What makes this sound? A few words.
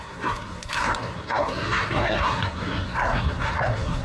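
dog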